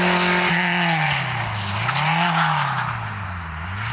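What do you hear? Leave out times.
Simca Rallye rally car engine running hard at high, steady revs.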